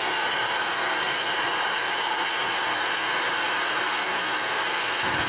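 Handheld gas torch flame hissing steadily as it heats a soldered pipe fitting to loosen the joint. A deeper rumble joins about five seconds in.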